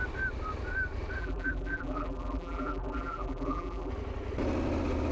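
A run of about a dozen short, whistle-like chirps, roughly three a second, slowly falling in pitch, over a low steady engine rumble. About four and a half seconds in, a louder engine noise sets in suddenly.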